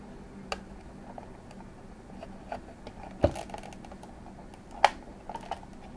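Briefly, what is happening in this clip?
Small irregular clicks and taps of hands handling cables and fittings inside a clear acrylic case.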